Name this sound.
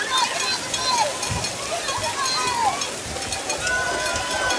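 water bucket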